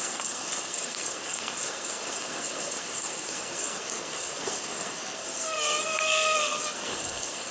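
High-pitched insects chirring steadily in the mountain grass at dusk. About five and a half seconds in comes one short pitched call or squeal lasting about a second, with a click in the middle.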